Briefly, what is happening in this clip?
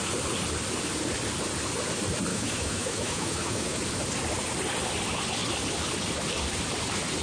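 Water gushing from several large pump outlet pipes and splashing into a churning concrete channel, a steady rushing sound.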